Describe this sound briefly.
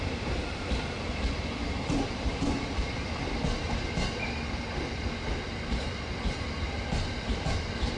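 E217-series commuter cars being towed past, unpowered, their wheels clicking over rail joints, mostly in pairs, over a steady rolling rumble.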